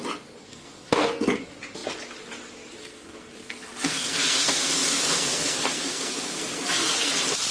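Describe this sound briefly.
A knife chops through a fish on a cutting board a few times.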